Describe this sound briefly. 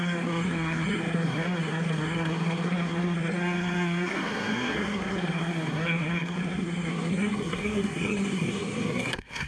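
Quadcopter's 2300kv brushless motors and propellers whining, heard from on board the drone, the pitch rising and falling as the throttle changes.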